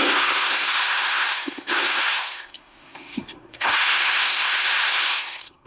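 Cordless electric ratchet running in three bursts, spinning out the bolts of a snowmobile's primary clutch cover; the first and last runs last about a second and a half each, the middle one is shorter.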